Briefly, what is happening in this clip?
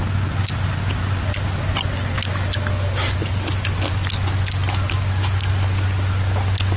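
A person chewing a mouthful of fish salad with crunchy fresh vegetables close to the microphone: irregular crunches and mouth clicks, over a steady low hum.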